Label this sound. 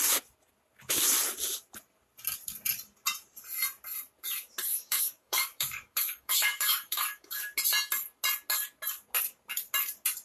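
spoon and pan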